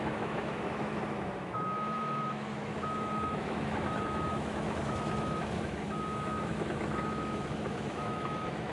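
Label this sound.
bulldozer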